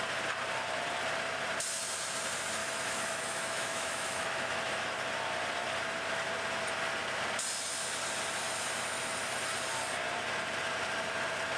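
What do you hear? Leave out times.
Track tamper machine's diesel engine and hydraulics running steadily at a stand, with a steady whine.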